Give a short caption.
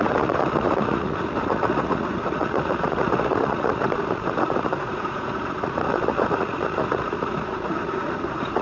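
Tiger Moth's four-cylinder Gipsy Major engine running at low taxi power, heard from the open cockpit with rattling from the airframe.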